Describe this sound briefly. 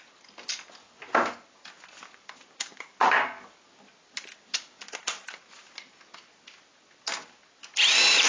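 A cordless power driver spins bolts into an engine's cylinder head.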